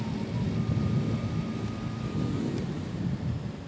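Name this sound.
motorcycle engine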